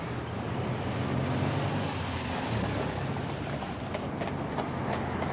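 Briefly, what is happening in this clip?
Steady rumble and hiss of motor vehicles, the low engine note shifting in pitch now and then.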